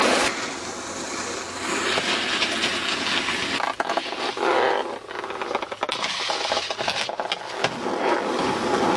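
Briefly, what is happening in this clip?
Snowboards scraping and sliding over packed snow, heard as a hissing rush in short stretches that change abruptly.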